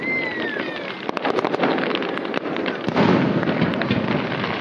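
Aerial fireworks shells bursting in a rapid run of bangs and crackles, with one louder bang about three seconds in.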